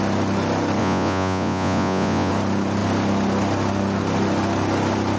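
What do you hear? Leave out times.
Airboat's engine and air propeller running steadily at speed.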